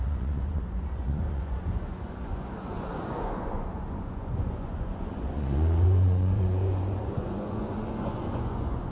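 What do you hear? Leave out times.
Street traffic: vehicle engines running steadily at low speed.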